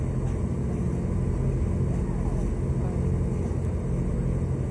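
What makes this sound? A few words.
machinery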